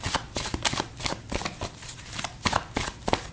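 A deck of oracle cards being shuffled in the hands: an irregular run of soft, quick card clicks and flutters, several a second.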